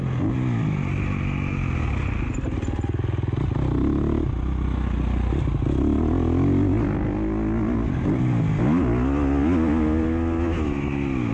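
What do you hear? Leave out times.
Husqvarna FC250 250cc four-stroke single-cylinder motocross engine revving up and falling off again over and over.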